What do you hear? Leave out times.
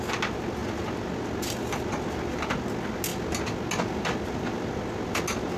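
Scattered metallic clicks and clinks as a screwdriver backs out screws and LED backlight strips are pulled off a TV's sheet-metal backlight panel.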